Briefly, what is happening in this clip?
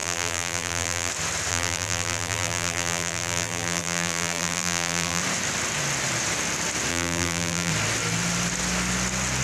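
Heavy rain falling steadily on a wet asphalt street.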